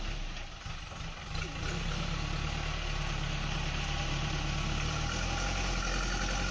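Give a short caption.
JCB backhoe loader's diesel engine running steadily while the machine works soil with its front bucket.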